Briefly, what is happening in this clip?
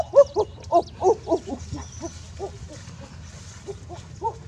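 Captured mother duck calling over and over in distress while held in the hands.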